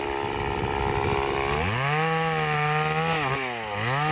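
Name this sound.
chainsaw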